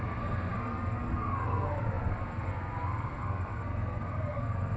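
CSX freight train of tank cars rolling past with a steady low rumble. A siren wails faintly over it, its pitch falling about one and a half seconds in and then rising again.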